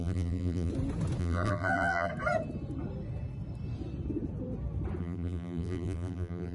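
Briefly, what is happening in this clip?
A loft full of racing pigeons cooing, many birds at once in a continuous low murmur.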